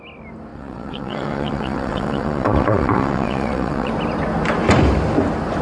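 Knocking at a front door: two quick knocks a little before three seconds in, then a single louder thud about five seconds in. Faint outdoor background with small chirps runs under it.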